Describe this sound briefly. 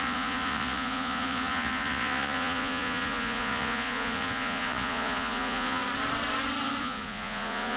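Hubsan X4 H501S quadcopter's motors and propellers buzzing in flight, heard close-up from a camera strapped to the airframe. The pitch shifts up and down with throttle changes.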